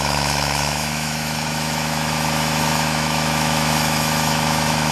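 Carlton SP7015 self-propelled stump grinder running steadily, its engine under load while the cutter wheel grinds into a tree stump, throwing wood chips.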